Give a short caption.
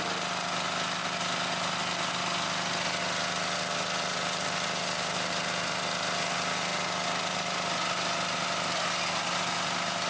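Coconut husk shredder driven by a small single-cylinder engine, running steadily.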